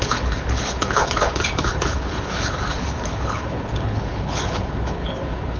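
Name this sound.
utensil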